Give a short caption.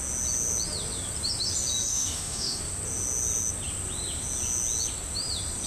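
Insects droning in woodland.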